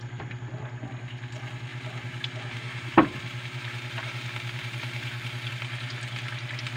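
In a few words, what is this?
frying pan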